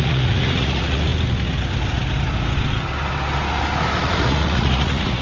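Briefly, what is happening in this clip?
Light modified pulling tractor's radial engine running loud and hard, with a dense exhaust rasp over a deep steady drone.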